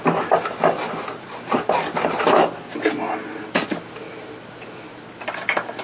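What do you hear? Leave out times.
Scattered clicks and knocks of metal hand tools and a small bench vise being moved about and set down on a workbench.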